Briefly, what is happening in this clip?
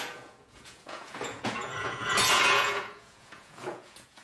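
Metal wire being drawn through a steel drawplate clamped in a bench vise and pulled with pliers: spells of metallic scraping and clinking at irregular intervals.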